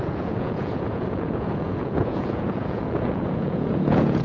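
Wind rushing over the microphone of a moving motorcycle, with the engine running underneath; a short louder swell near the end.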